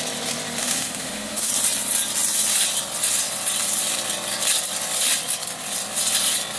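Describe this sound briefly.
Backpack brush cutter's engine running hard, its pitch rising and dipping as the throttle is worked. Frequent short crackles and snaps come as the blade cuts through undergrowth.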